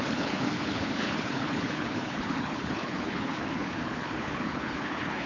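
Steady hum and hiss of distant road traffic, with no distinct events standing out.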